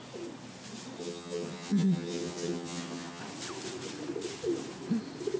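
Pigeons cooing over and over, short calls that bend in pitch, mixed with brief rustling and bumping noises.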